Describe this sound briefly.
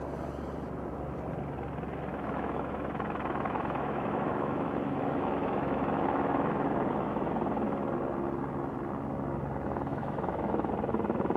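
Helicopter flying.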